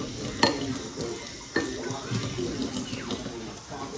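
Kitchen tap running into a stainless steel sink while a kitchen knife is handled and rinsed, with two sharp metallic clinks, one under a second in and another just under two seconds in.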